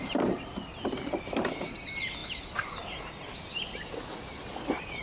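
Two short knocks about a second apart as hands handle the plastic housing of a Makita cordless lawn mower, with birds chirping in the background.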